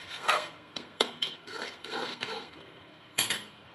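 Metal spatula scraping and stirring a thick cashew-coconut barfi mixture around a steel kadhai: a run of rasping strokes with sharp clinks of metal on metal, the loudest near the end. The mixture is being cooked down until it is thick enough to set into barfi.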